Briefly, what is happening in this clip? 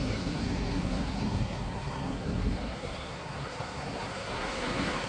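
Diesel engine of heavy farm and construction machinery running under changing load, rising and easing.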